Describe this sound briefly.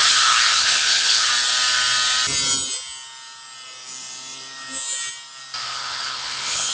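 Corded angle grinder with a sanding disc running flat on aluminium plate, its motor whining over the rasp of the disc scuffing the metal so that adhesive will grip.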